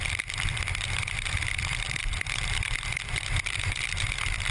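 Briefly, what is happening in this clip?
Harley-Davidson V-twin motorcycle cruising steadily at highway speed in the rain: a low engine drone beneath loud, steady wind and wet-road noise, picked up by a GoPro in its housing.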